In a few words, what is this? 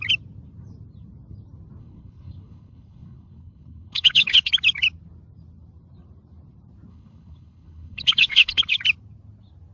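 bulbul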